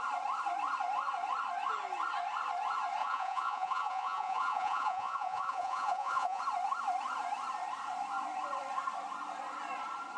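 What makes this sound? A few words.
siren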